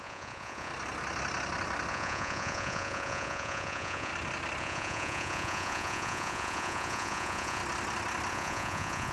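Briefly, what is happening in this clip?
GMC 7500 flatbed truck's engine running steadily with its hydraulic tilt bed being lowered.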